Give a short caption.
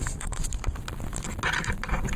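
Handling noise from a handheld camera's microphone as it is moved about: irregular scratches, rubs and crackles over a low rumble.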